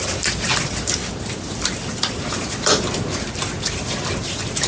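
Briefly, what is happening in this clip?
Hands rubbing hair butter between the palms: scattered soft, sticky clicks and smacks.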